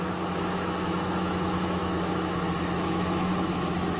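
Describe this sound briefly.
Crawler bulldozer's diesel engine running steadily as it pushes coal over a stockpile.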